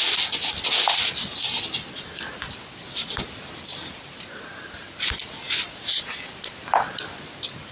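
Irregular scratchy rustling with scattered clicks, and two sharper clicks about a second in and near the end.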